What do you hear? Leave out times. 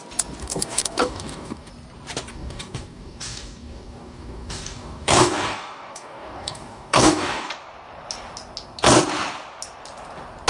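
Gunshots at an outdoor range.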